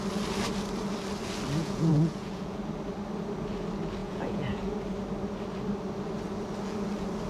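A dense swarm of honey bees buzzing steadily around their hive as the comb is being cut. A brief louder sound comes about one and a half seconds in.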